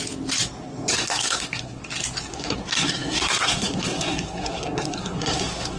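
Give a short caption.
Plastic crinkling and rustling as small zip-lock bags of diamond painting drills are handled and set down on the plastic-covered canvas, in irregular bursts with a few short, sharper crinkles.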